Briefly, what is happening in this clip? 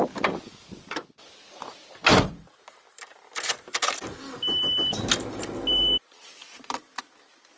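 Sounds of getting into a car.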